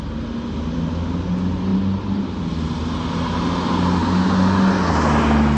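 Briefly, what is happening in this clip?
Motorbike engine running on the move, its pitch stepping up and down, over road and wind noise.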